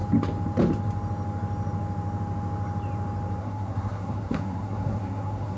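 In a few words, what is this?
hum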